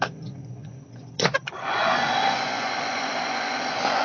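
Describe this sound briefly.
A couple of sharp clicks.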